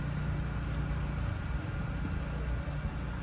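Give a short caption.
Car engine and road noise heard from inside a moving car: a steady low rumble.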